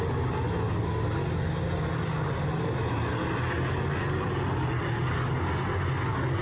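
Several speedway saloon cars' engines running hard as the pack races round the track, a loud, steady drone.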